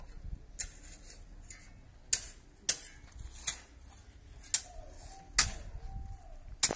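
Sharp tool strikes on a building site, about seven hard knocks at uneven intervals of roughly half a second to a second and a half, over a low background rumble.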